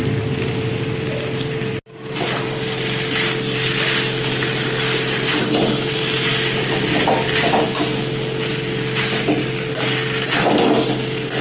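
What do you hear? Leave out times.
Mixed vegetables sizzling as they fry in oil and spice paste in a metal wok, stirred with a spatula that scrapes against the pan.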